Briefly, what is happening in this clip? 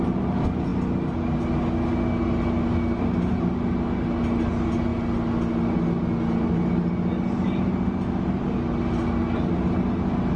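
Detroit Diesel 6V92TA two-stroke V6 turbo diesel of a 1990 Orion I transit bus running steadily under way, heard from inside the passenger cabin with road rumble underneath.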